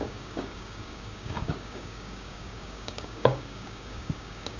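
A handful of faint computer mouse clicks, the strongest about three and a half seconds in, over quiet room tone.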